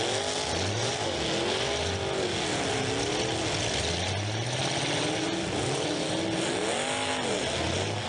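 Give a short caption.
Demolition derby car's engine running through open exhaust stacks that stick up through the hood, revving up and dropping back over and over as the car drives.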